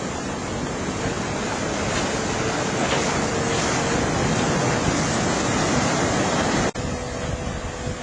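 Wind buffeting the microphone over choppy water, with the steady drone of a Tohatsu 70 hp two-stroke outboard faintly underneath. The sound cuts abruptly about six and a half seconds in, and after that the outboard's note stands out more clearly against the wind.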